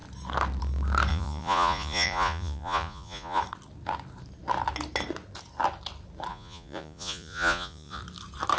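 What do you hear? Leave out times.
Thick slate pencils being bitten and chewed close to the microphone.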